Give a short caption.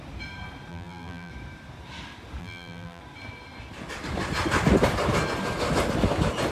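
Nevada Northern Railway No. 93, a 2-8-0 Consolidation steam locomotive, runs past slowly with a regular rhythm of ringing clicks from its wheels on the rails.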